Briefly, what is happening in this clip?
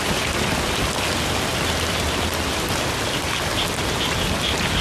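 Steady rain falling on a flooded rice paddy, an even hiss with scattered drop ticks.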